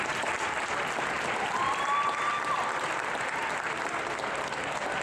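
Crowd in a gymnasium applauding steadily, with one voice giving a short drawn-out cheer over the clapping about one and a half seconds in.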